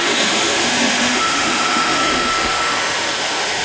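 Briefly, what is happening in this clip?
Robot vacuum cleaner running across a hard floor.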